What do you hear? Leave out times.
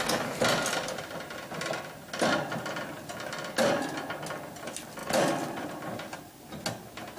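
Irregular metallic clicks and rattles of a wire pet cage's bars, in uneven bursts with a few sharp knocks.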